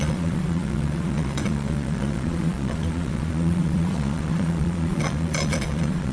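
Fuel pump lock ring being turned by hand around the pump flange on a plastic fuel tank, creaking and clicking. A cluster of sharp clicks comes a little over four and a half seconds in, over a steady low hum.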